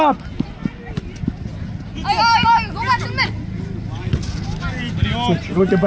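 Shouted calls from players on a soccer pitch, high and unclear, with one sharp thud of a soccer ball being kicked about four seconds in.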